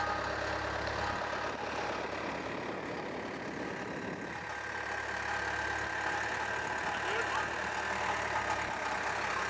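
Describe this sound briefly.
Diesel engine of a Case crawler machine running steadily.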